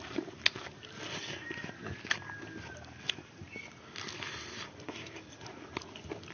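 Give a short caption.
Close-up mukbang eating sounds: a man chewing and smacking on mouthfuls of rice eaten by hand, with irregular sharp clicks throughout.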